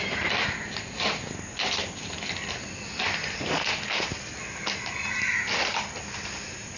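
Thin plastic bag crinkling and rustling as two kittens paw at it and tussle on it, in short irregular bursts, the loudest a little past three and a half seconds in.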